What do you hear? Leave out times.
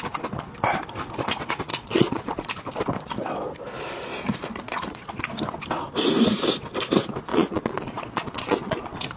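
Close-miked eating sounds: wet chewing and lip-smacking, with tender braised sheep-head meat being torn apart by hand. Dense, rapid clicks run throughout.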